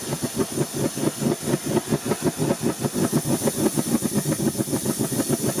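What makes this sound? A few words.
propane burner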